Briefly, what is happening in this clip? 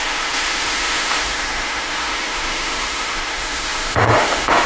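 Tomato-pepper stew sizzling in an enamelled cast-iron braiser on a gas burner while it is stirred with a wooden spoon.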